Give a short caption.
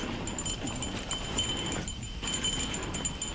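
Nukeproof Giga 297 carbon mountain bike descending a trail: a steady rush of tyres on dirt, wind and suspension working, with light metallic rattling and a high buzz that comes and goes.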